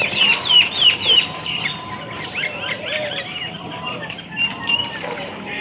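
Many small birds chirping together, a rapid stream of short falling chirps that is loudest in the first second and a half.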